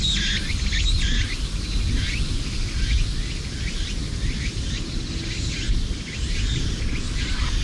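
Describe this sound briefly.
Outdoor ambience: wind rumbling on the microphone.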